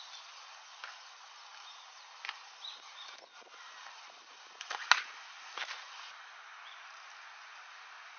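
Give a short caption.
A few footsteps on stone paving, scattered and irregular, over a steady outdoor hiss.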